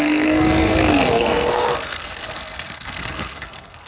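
A car engine held at high revs, its pitch creeping slightly upward. The revs drop about a second in and the sound dies away about two seconds in.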